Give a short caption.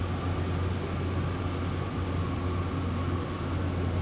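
Explosion-proof scissor operator lift running as its platform lowers: a steady mechanical drone with a low hum and a hiss over it.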